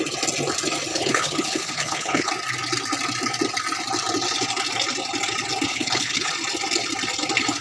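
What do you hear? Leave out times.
Water running steadily from a tap into a bucket, with small splashes and knocks as a dog is washed by hand.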